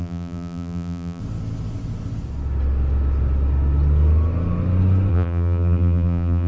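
Farm tractor engine running, heard from inside the cab, with a steady hiss over the drone. About two and a half seconds in, the hiss stops and the engine drone becomes deeper and louder, its pitch shifting a little.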